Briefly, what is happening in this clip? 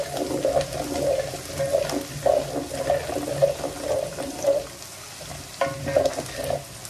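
Thick masala paste frying in oil in a pan, stirred and scraped round with repeated strokes and a light sizzle.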